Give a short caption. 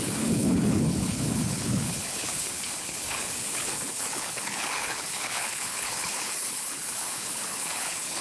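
Skis running and scraping over packed snow at speed, with the rush of wind on the microphone, as one continuous rumbling hiss.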